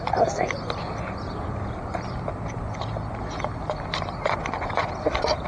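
Scattered light clicks and knocks of fingers handling the camera, more of them in the last couple of seconds, over a faint steady low background.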